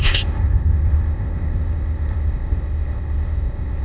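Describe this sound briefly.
Cessna 172's piston engine idling steadily, heard as a low hum through the headset intercom.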